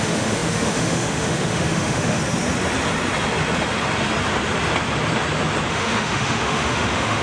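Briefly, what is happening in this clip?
Vintage steam-hauled passenger train of old coaches rolling past close by, its wheels rumbling on the rails.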